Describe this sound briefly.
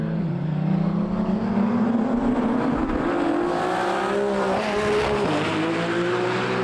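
Race car engines accelerating hard.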